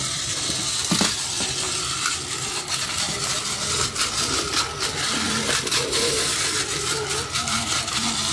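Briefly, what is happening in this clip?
Battery-powered Tomy toy train running on plastic track: a steady rattling whir of its small motor and plastic wheels, full of small clicks.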